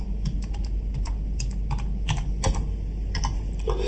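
Typing on a computer keyboard: a run of light, irregular clicks.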